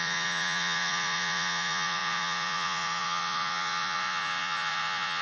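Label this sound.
mini blower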